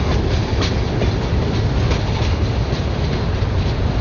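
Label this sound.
locomotive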